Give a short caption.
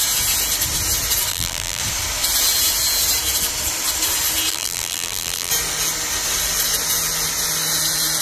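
Angle grinder cutting the wire mesh of a nesting box.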